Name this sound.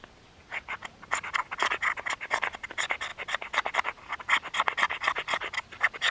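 knife scraping wood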